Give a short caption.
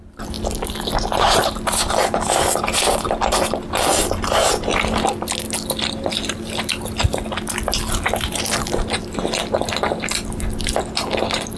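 Close-miked eating of whole roasted chicken: meat pulled apart by gloved hands, bitten and chewed.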